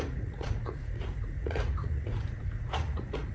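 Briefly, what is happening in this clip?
Close-up crunching and chewing of raw cucumber: a bite.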